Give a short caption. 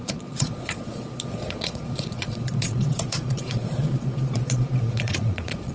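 Whittling knife paring small chips from a wooden carving: quiet, irregular clicks and snicks of the blade cutting through the wood.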